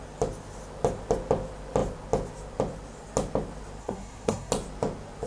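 Pen writing on a board: a run of short, irregular scratching strokes and taps, about two or three a second, as words are written by hand.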